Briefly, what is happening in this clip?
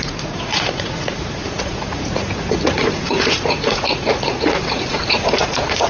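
Crunching and chewing of crispy battered fried mushrooms, with many short crackly bites throughout.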